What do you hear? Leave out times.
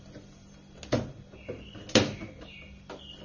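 Plastic back panel of a bottom-loading water dispenser being worked off by hand after its screws are out.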